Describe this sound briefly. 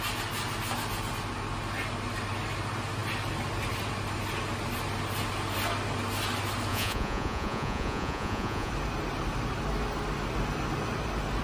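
A metal dough scraper scraping sticky bread dough off the sides of a large steel bowl in quick, repeated strokes.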